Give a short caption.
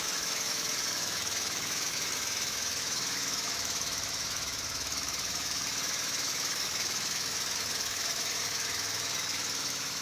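Motorized outrigger boat's engine running steadily under load while towing another boat.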